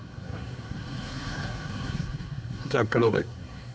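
Low, steady rumble of a motor vehicle's engine that swells towards the middle and then eases off. A brief spoken word comes about three seconds in.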